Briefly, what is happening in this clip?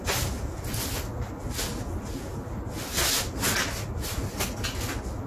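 A large sheet of corrugated cardboard being handled and slid across a tatami mat: a few short, irregular scraping and rustling strokes.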